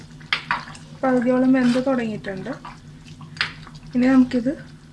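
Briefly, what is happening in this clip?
A curry is stirred with a spoon in an earthenware pot: liquid sloshing and soft spoon clicks against the pot over a steady low hum. A woman's voice speaks in short bursts now and then.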